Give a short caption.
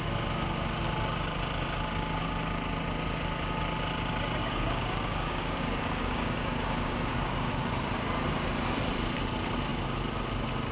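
Engine of concrete-pouring machinery running steadily during a slab pour.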